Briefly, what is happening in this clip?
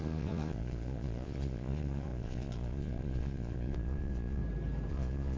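Steady low rumble of airport apron vehicle and aircraft engines, with passengers' voices in the background.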